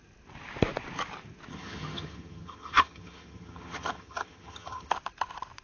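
Handling noise of a small winter ice-fishing rod being laid down on the snow beside an ice hole: a run of irregular clicks, knocks and crunches, the sharpest knock about three seconds in.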